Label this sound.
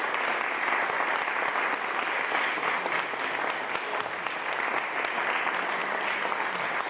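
applause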